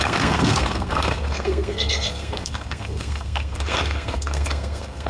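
Paper feed sack rustling and crinkling in short scrapes as its stitched string closure is pulled open, with a faint animal call about two seconds in.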